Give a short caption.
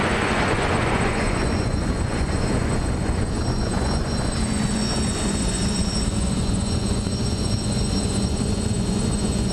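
TBS Discovery quadcopter's electric motors and propellers running in flight, heard from its onboard GoPro: a steady motor whine over a thick rushing noise.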